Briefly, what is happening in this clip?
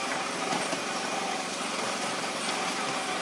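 A 7¼-inch gauge miniature railway train running along the track: steady wheel-and-rail running noise with a steady whine.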